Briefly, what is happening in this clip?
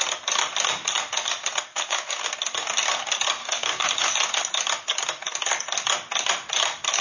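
Rapid, continuous plastic clicking and clacking from the Hydro Strike water game's push-button controls being pumped fast by both players.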